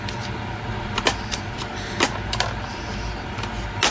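Plastic lid of an ALBA CD268 personal CD player being worked open and pressed shut by hand, giving a few sharp clicks about a second apart, the loudest about four seconds in.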